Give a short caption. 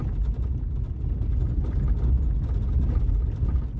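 A van driving slowly on a dirt road, heard from inside the cab: a steady low road and engine rumble with frequent small rattles and knocks from the rough surface.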